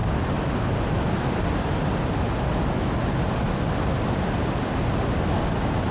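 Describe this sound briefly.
Ocean surf breaking on a beach.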